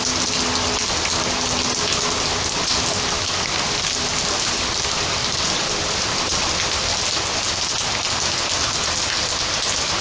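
Heavy rain pouring steadily, with many sharp drops ticking on nearby surfaces.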